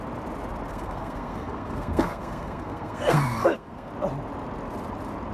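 Steady car cabin noise, the engine and tyres running on the road inside a tunnel. Two short voice sounds break through around the middle, the second louder.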